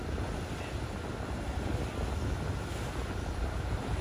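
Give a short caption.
Steady wind rumble on the microphone aboard a moving boat, over the rush of the boat through the water.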